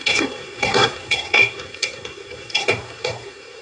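A metal spoon stirring frying onions in an aluminium pressure cooker: irregular scrapes and clinks against the pot, some ringing briefly, with the onions sizzling in the oil. The stirring stops about three and a half seconds in.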